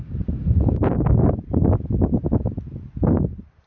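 Wind buffeting the camera microphone in uneven gusts, with a loud gust about three seconds in.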